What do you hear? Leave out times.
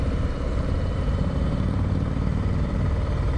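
Harley-Davidson Low Rider's V-twin engine running steadily at low speed, a loud, even low exhaust pulse.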